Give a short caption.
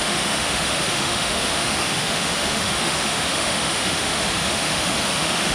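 Steady rushing roar of a waterfall and whitewater pouring over mossy rocks and logs.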